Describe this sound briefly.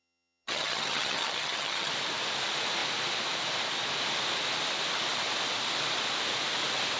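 Mountain stream rushing down small cascades over rock slabs, a loud, steady rush of water.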